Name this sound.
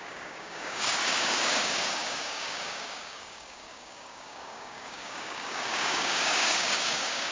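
ocean waves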